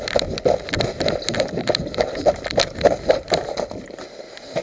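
Running footsteps crunching on packed snow and ice, about three steps a second, growing quieter about four seconds in as the runner slows.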